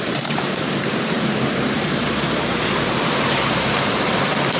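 Steady, even hiss of outdoor ambience in the woods, with a small click about half a second in.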